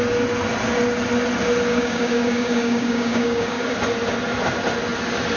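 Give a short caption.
Electric locomotive-hauled passenger train running by close.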